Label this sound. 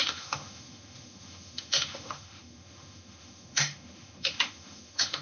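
spoon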